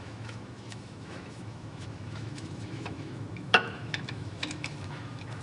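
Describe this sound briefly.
Socket wrench working the fill plug on a rear axle differential.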